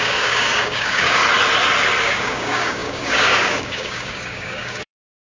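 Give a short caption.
Garden hose spraying into the shallow water of a plastic kiddie pool.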